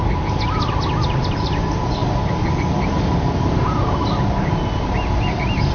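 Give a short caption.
Small birds chirping and twittering, with quick runs of short high notes and a few lower arched phrases, over a steady faint hum and a low background rumble.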